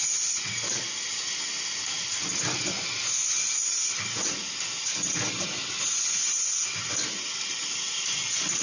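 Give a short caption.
YH-880 semi-automatic plug crimping machine cycling.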